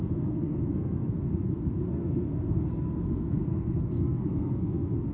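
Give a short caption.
Steady cabin noise inside a Boeing 737-8 MAX during approach, heard from a window seat by the wing. Airflow and the CFM LEAP-1B engines make a dense low rumble, with faint steady tones above it.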